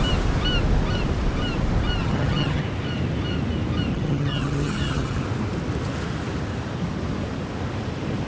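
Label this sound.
ocean waves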